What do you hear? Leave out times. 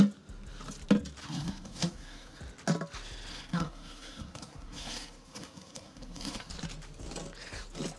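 A hammer knocking on a small steel safe caked in mud.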